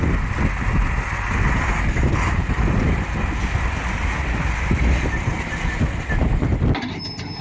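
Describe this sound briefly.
Diesel engines of a crawler bulldozer and a heavy truck running hard under load in mud, a dense continuous rumble with scattered knocks and clanks.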